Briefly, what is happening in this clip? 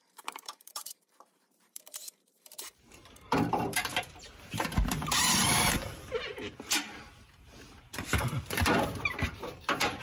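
Transmission pan bolts being backed out with a ratchet.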